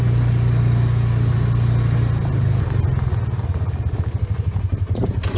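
Polaris utility vehicle's engine running steadily while driving, then dropping about two and a half seconds in to a rapid, even pulsing idle as the vehicle pulls up and stops.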